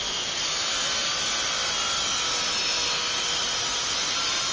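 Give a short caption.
Corded circular saw running steadily under load as its blade cuts along a rubber snowmobile track.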